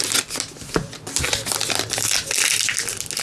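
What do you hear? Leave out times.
2019 Topps Heritage baseball card pack wrappers being torn open and crinkled by hand, in repeated bursts of crackling separated by short pauses.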